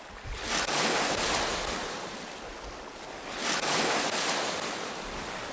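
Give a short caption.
Ocean surf: a steady wash of waves.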